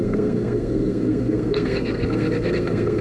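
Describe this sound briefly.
4x4's engine running steadily as the vehicle drives along a rough, muddy green lane, heard from inside the cab.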